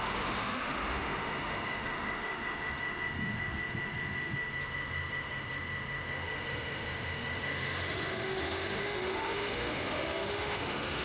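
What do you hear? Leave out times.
Level-crossing warning bells ringing steadily as a high, constant tone, with road vehicles passing by in several swells.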